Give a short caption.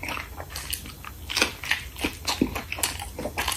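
Close-miked chewing of rotisserie chicken: wet mouth sounds with many irregular sharp clicks and smacks.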